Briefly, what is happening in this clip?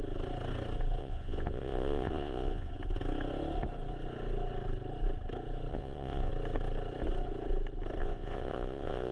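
Dirt bike engine running on a rough trail.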